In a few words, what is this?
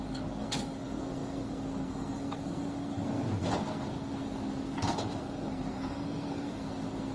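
diesel engine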